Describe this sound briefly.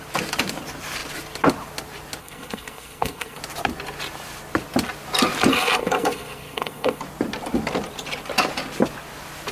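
Scattered knocks, clunks and clicks from a metal bucket of roofing tar being handled, its lid pressed on, and a ladder being climbed.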